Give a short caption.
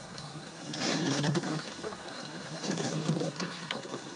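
Wooden oars rowing a small dinghy.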